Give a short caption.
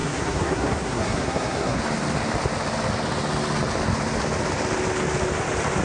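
Sugar mill cane-handling machinery running: a cane carrier and feeder moving sugarcane, a steady loud industrial din with a constant low hum underneath.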